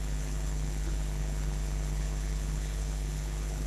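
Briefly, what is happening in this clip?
Steady electrical mains hum with a ladder of overtones, unchanging throughout, with no voice over it.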